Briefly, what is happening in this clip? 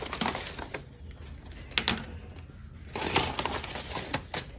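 A paper shopping bag rustling and crinkling as a hand rummages inside it, with a few sharp knocks of small items against each other.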